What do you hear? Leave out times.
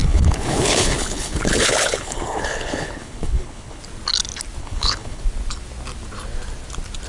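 Close handling noise from a just-caught small roach and its lure.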